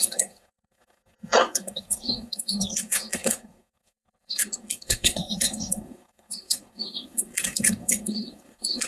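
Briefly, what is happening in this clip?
Computer keyboard being typed on.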